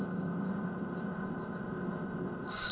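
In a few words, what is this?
parrot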